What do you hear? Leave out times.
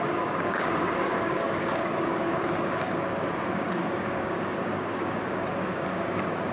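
Steady mechanical hum holding several steady tones.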